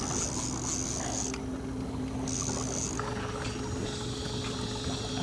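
Small boat's outboard motor running steadily with a low hum, under wind and water noise.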